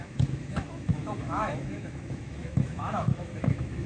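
A football being struck and bouncing on artificial turf: about six dull thuds, in two clusters, with short calls from voices in between.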